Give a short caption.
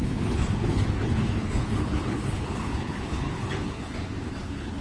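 Double-stack intermodal container train rolling past close by: a steady, loud low rumble of freight car wheels on the rails.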